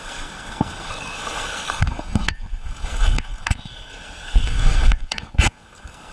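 Water sloshing and splashing against a rock jetty. Over it come several sharp knocks and two spells of low rumble, starting about two seconds in, as the camera is jostled.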